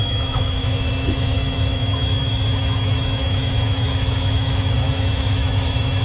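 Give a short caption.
Small handheld electric air blower switched on.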